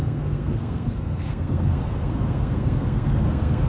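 Cabin noise inside a Chrysler 300 driving on a wet road: a steady low rumble of engine and tyres. A low hum stops under a second in, and two short hisses come about a second in.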